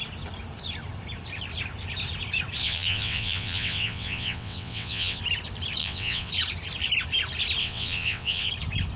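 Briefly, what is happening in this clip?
A flock of crested mynas chattering: a dense, unbroken mass of overlapping chirps and squawks.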